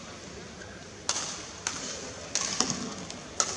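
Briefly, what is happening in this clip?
Badminton play.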